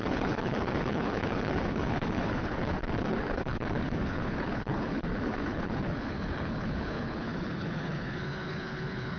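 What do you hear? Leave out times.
Steady rushing noise of a model aircraft in flight, wind and motor noise picked up on board.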